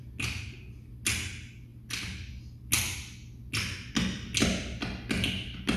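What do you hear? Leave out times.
Percussion ensemble playing a rhythm of sharp, dry hand strikes.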